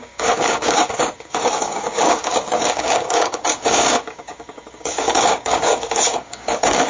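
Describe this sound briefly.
Old Airfix plastic kit sprues clicking and clattering against each other as they are handled and sorted through.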